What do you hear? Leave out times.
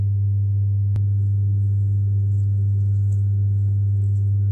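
A cucumber is grated on a stainless steel box grater.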